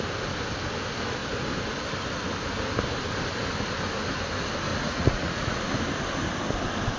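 Steady rush of the Sindang Gile waterfall, water falling onto the rocks of its plunge pool, with a few brief low thumps on the microphone about five and seven seconds in.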